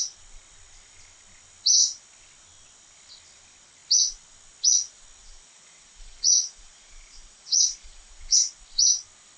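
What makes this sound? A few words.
bird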